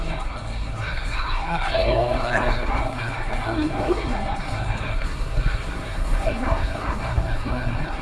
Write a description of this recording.
In the Elevator, Sony PCM D50 + Soundman OKM II